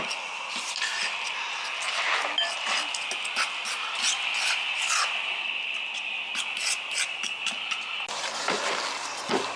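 Metal fork stirring flour and water in a ceramic bowl, scraping and clicking against the bowl as it works them into a rough dough, with one sharp clink about two and a half seconds in. Near the end, gloved hands squeezing and kneading the dough in the bowl.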